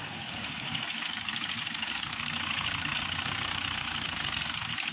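Mahindra Arjun 555 DI tractor's diesel engine running under load as it pulls a heavily loaded trailer through loose sand. The engine gets louder about half a second in and then holds steady.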